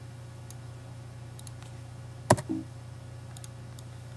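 A few light computer mouse clicks while navigating folders, with one louder sharp knock about two and a half seconds in, over a steady low hum.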